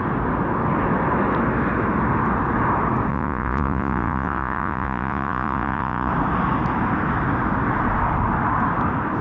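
Steady outdoor background rumble and hiss with no single clear source, slowly growing a little louder.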